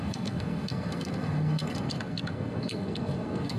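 Irregular sharp metallic clicks and clinks, two or three a second, of steel hand tools working at a truck's wheel hub nut, over a steady low background rumble.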